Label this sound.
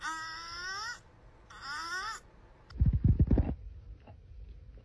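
animal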